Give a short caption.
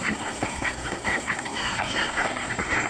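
A small flock of ducks and chickens calling, many short quacks and clucks in quick succession.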